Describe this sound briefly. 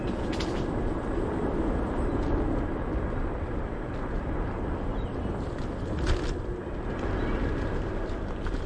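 Ninebot Max G30P electric scooter riding along a paved path: a steady low rumble of wind and tyres, with the hub motor's faint whine falling and rising with speed. A few sharp knocks from bumps.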